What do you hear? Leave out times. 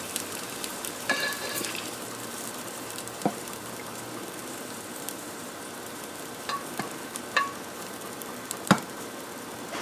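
Metal kitchen tongs clicking and tapping against a glass baking dish and a ceramic plate as roasted beets are lifted across, a few scattered sharp clinks. Under them runs a faint steady sizzle from the beets and dish fresh out of the broiler.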